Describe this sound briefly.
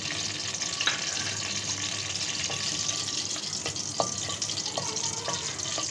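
Whole spices (bay leaves, cloves, black cardamom, cinnamon and peppercorns) sizzling in hot oil in a kadhai as they temper, with a steady hiss. A spatula stirs them, giving a few light scrapes and knocks against the pan.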